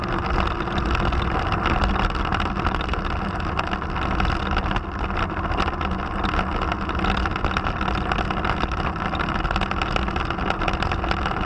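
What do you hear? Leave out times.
Motorcycle engine running steadily at cruising speed on the open road, with wind and road noise.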